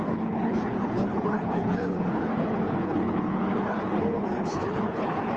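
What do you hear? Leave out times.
A pack of bomber-class stock cars racing on a short oval track, their engines making a loud, steady drone that holds without a break.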